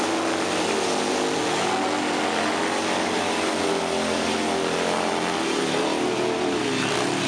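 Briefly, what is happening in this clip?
Harley-Davidson Sportster air-cooled V-twin engines revving hard for burnouts and stunt riding, the pitch swinging up and down continuously as the throttle is worked.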